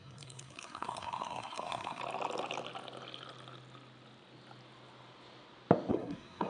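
Tea poured in a thin stream from a glass teapot into a glass tea glass, a splashing pour that swells and then tapers off as the glass fills. About five and a half seconds in come two or three sharp knocks as the glass teapot is set down on the wooden table.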